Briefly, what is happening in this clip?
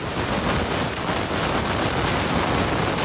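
A loud, even rushing hiss in two long stretches, each starting and stopping abruptly, with near silence between them.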